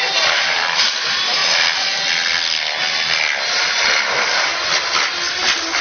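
Gaui X7 electric radio-controlled helicopter in flight, its Scorpion brushless motor and rotor blades making a steady buzzing whine whose pitch wavers up and down as it manoeuvres.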